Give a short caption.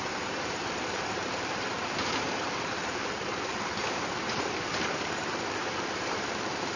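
Go-kart engines running as a steady mechanical drone.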